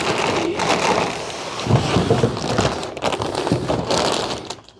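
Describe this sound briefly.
Plastic wrapping crinkling and a cardboard box rustling and scraping as a radiator is pulled out of its packaging.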